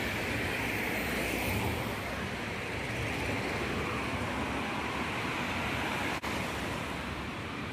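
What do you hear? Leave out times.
City street traffic.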